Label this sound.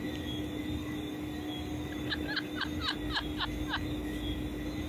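chirps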